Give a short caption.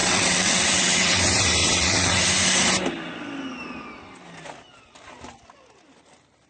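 Pressure washer blasting a jet of water against a large rubber tyre, its motor and pump running with a steady hum under the hiss of the spray.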